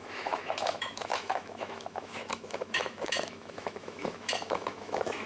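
Hard plastic dog puzzle toy clicking and knocking irregularly as a puppy noses and paws at it.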